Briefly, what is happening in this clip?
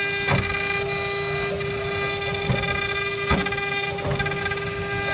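CNC router spindle milling a wooden cylinder turning on the rotary axis: a steady, high-pitched machine whine made of several held tones, over the noise of the cutter chewing through wood.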